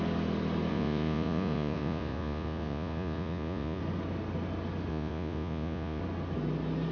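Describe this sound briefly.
Side-by-side UTV engine running while driving on a dirt forest road, over a steady rushing noise.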